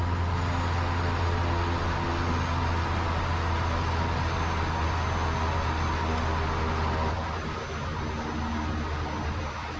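Pilatus PC-6 Porter's turboprop engine running steadily on the ground, heard from inside the cockpit, with a deep steady hum and a faint high whine. About seven seconds in it eases a little quieter as it settles to idle for the engine cooldown before shutdown.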